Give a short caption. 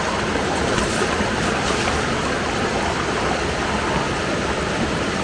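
Jungle river water running steadily over rocks, an even rushing noise.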